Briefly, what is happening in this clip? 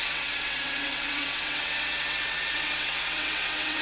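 Flexible-shaft rotary carving tool running at high speed, its bit cutting and shaping the wooden carving.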